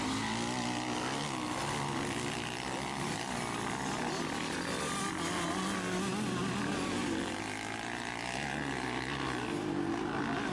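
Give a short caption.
Several motocross bike engines running hard on a dirt track, overlapping, their pitch rising and falling as the riders rev and throttle over the jumps and up the hill.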